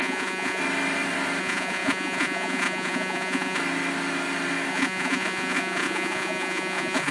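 Electric mixer-grinder running steadily, its small jar grinding dry semolina into powder. It is switched off near the end, and the motor's whine falls away as it spins down.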